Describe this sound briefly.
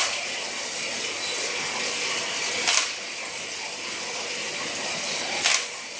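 Steady rush and bubbling of water circulating through a marine aquarium sump, with its protein skimmer and pump running.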